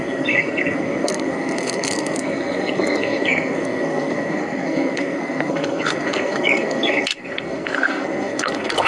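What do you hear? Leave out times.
Steady high insect trill over a low outdoor background, with scattered small clicks and a few short rustling, scraping bursts as hands work pearls out of an opened freshwater mussel.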